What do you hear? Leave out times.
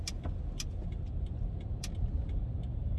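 Car running: a steady low rumble.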